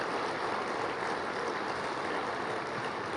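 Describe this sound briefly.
Large audience applauding, holding steady.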